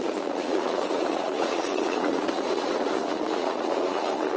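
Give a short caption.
Indian Railways passenger coach running along the track, heard from its open doorway: a steady rush and rumble of wheels on the rails, with a few sharp clicks now and then.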